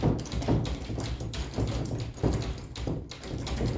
Sound effects > Objects / House appliances
DOORHdwr-Samsung Galaxy Smartphone Doorknob, Rattling Nicholas Judy TDC
doorknob, foley, knob, rattle